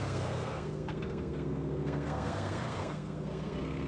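Diesel engine of a grapple machine running hard while its hydraulic grapple grabs and lifts brush, the engine note shifting with the load. A few short cracks of branches.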